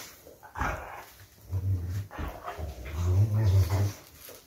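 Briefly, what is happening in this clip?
Two dogs play-fighting, one growling low in several bouts.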